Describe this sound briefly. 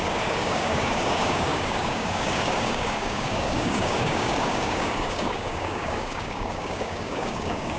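Sea surf: waves breaking and washing in, the hiss of the water rising and falling in several slow surges.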